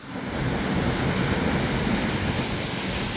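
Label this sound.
waterfall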